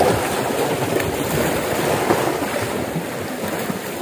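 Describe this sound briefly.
Small sea waves washing against shoreline rocks, a steady rushing with wind on the microphone.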